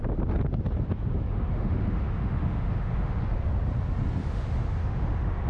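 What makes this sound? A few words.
wind noise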